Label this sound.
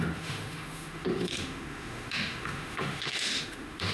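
hand sanding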